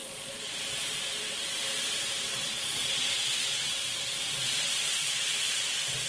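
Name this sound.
pouring grain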